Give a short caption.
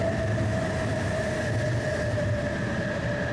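JR East E956 ALFA-X Shinkansen test train rolling past along the platform: a steady low rumble of wheels and running gear.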